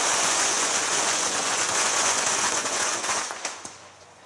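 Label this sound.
firecrackers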